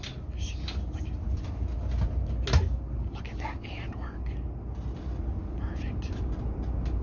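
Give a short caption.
Boat's inboard engines idling with a steady low rumble.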